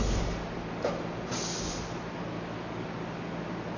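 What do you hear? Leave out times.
Tormach CNC mill humming steadily during a manual tool change.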